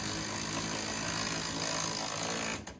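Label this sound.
hammer drill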